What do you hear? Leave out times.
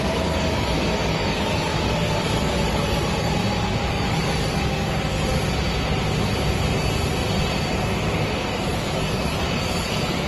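Jet engines of a taxiing Airbus A330 airliner at low thrust: a steady rumble and hiss with a faint engine whine that slowly drops in pitch as the aircraft turns away.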